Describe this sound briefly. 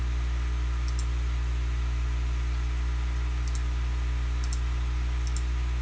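Computer mouse clicking: about six sharp clicks at irregular intervals, each a quick double click-clack of the button's press and release, over a steady low hum.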